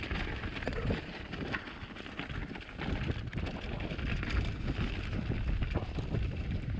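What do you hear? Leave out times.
Mountain bike riding down a dirt trail: wind buffeting the camera microphone over tyres rolling on dirt and dry leaves, with frequent knocks and rattles from the bike over rough ground.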